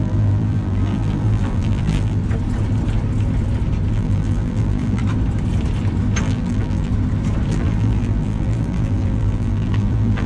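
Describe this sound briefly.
Caterpillar excavator's diesel engine running steadily, heard from inside the cab while the bucket works loose gravel, with occasional light clicks and knocks.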